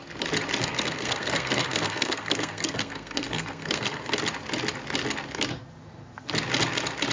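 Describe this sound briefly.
Merrow 18-E single-thread crochet stitch industrial sewing machine, servo-driven, running and stitching yarn along the edge of two layers of fleece.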